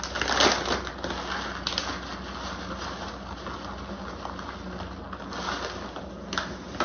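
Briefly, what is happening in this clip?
Plastic package of shredded Parmesan crinkling as it is handled and cheese is measured out, in a few short spells with quieter gaps between.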